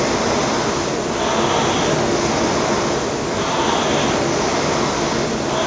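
Concept 2 indoor rowing machine's air-resistance flywheel whooshing in time with the rowing, swelling with each drive stroke about every two seconds.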